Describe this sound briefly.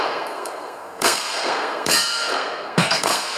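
Rapid 9mm pistol fire from an HK P30L.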